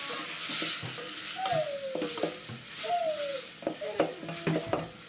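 Wooden spoon stirring and scraping chopped tomatoes frying in an aluminium pot, with sizzling and repeated knocks of the spoon against the pot. Three short falling cries sound over it.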